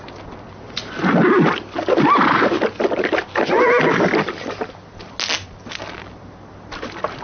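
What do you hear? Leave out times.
Water glugging and splashing as it is drunk from a leather canteen, with many small gurgles and clicks.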